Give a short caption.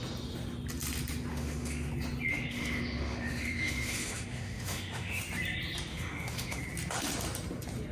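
A cat wand toy's purple feather-and-ribbon lure swishing and fluttering as it is flicked and dragged across the floor, with faint high chirping tones coming and going. Two sharp taps come close together late on.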